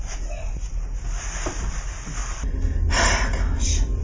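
A person breathing audibly, with a couple of sharp breaths in and out about three seconds in, over a low steady hum.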